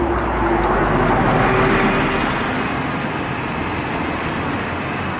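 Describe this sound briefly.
Street traffic heard from the open back of a moving truck: engines and tyres running.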